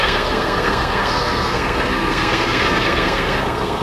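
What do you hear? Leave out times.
ALCO DL500C diesel-electric locomotive running at low speed while shunting.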